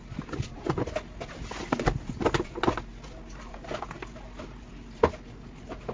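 Hard plastic top cover of a Lutos pressure washer being unclipped and lifted off its base: a cluster of clacks and scrapes in the first half, then a single sharp knock about five seconds in.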